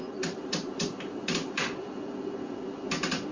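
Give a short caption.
About a dozen sharp clicks in irregular clusters, from the controls of a bench current source being pressed to raise its output current, over a steady low hum.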